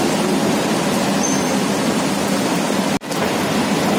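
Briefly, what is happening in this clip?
Steady rain falling, an even hiss.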